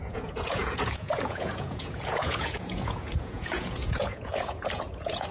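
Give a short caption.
German shepherds lapping water from plastic buckets: many quick, irregular wet laps and small splashes.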